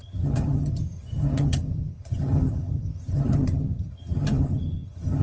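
Hand-worked clay bellows pumping air into a charcoal-fired brick iron-smelting furnace: six strokes about one a second, each a rush of air that stokes the fire.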